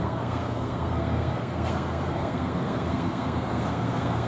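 Class 322 electric multiple unit drawing slowly into the platform, a steady low rumble and hum.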